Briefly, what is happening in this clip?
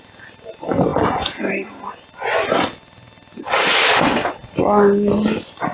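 Stiff waterproof fabric of a roll-top backpack rustling and crinkling in several separate bursts as its top closure is folded and rolled down.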